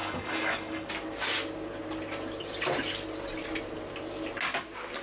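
Water being poured from a glass into a frying pan of oil and fried chopped garlic, trickling and dripping, with a few light knocks and a sharper knock near the end.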